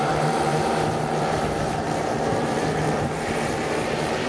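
Several model aircraft engines running together: a large-scale radio-controlled B-17 bomber model's four propeller engines at takeoff power as it rolls down the runway, steady and loud, with one engine note rising slightly near the start.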